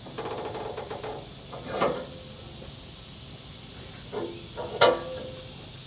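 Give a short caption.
Metal clanks and knocks from the steel clamp and side supports on a Wood-Mizer LT15 sawmill bed being set against a board.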